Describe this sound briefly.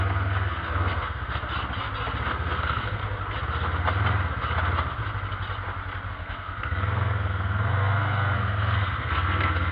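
ATV engine running steadily while riding over a bumpy old railroad bed, with knocks and clatter from the vehicle bouncing over the remaining ties.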